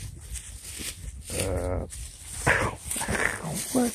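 Airedale terrier vocalizing: a low, drawn-out sound about halfway through, then a couple of higher, wavering cries near the end.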